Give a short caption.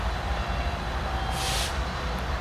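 Norfolk Southern diesel freight locomotives rolling slowly past, their engines giving a loud, steady low rumble.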